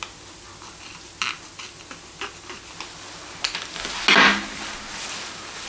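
Small scissors cutting a thin sheet of plastic (Edge Bright fly-tying material): a few light clicks and handling sounds, then one much louder, sudden snip and crackle of the sheet about four seconds in.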